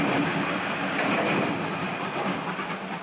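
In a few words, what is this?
train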